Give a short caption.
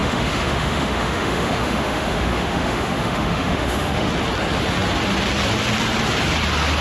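MTA city bus approaching and pulling in to a stop over a wet, slushy street: a steady hiss of tyres on slush and wet pavement.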